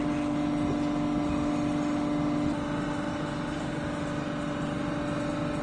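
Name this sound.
hydraulic pump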